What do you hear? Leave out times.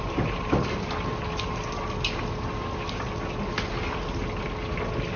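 Battered pork pieces deep-frying in a wok of hot oil, the oil bubbling and sizzling steadily. Metal clinks of a ladle and a wire spider strainer against the wok come now and then.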